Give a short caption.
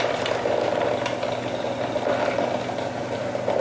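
OO gauge model diesel shunter and a train of tank wagons running slowly along the track: a faint, steady motor whir and wheel rumble with a few sharp clicks from the wheels on the rails and points.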